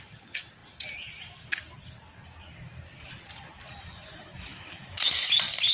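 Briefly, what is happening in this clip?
Cooking oil poured from a plastic bottle into a metal wok over a wood fire.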